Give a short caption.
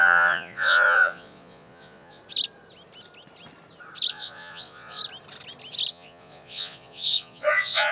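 House sparrow nestlings chirping rapidly and persistently from the nest, begging.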